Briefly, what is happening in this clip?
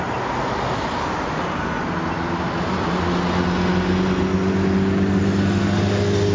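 City street traffic.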